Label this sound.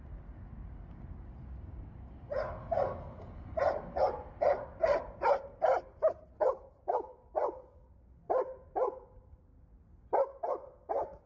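dog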